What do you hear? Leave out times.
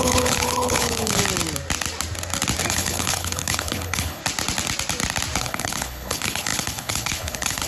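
Ground fountain firework spraying sparks with a dense, irregular crackle of rapid small pops.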